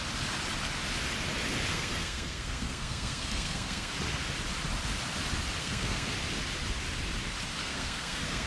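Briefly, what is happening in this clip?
Wind buffeting the microphone, a fluttering low rumble, over the steady hiss of sea waves washing on a beach.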